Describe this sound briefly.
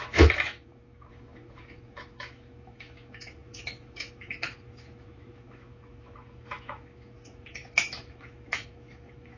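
Dry dog kibble rattling out of a gumball-style dispenser into its plastic tray as a cat works the lever.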